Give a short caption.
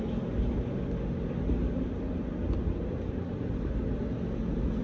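Manhattan street traffic: a steady low rumble of engines.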